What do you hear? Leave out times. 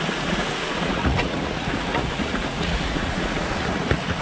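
Steady hiss of skis sliding over groomed snow while being towed up by a surface drag lift, mixed with wind on the microphone and a few faint clicks.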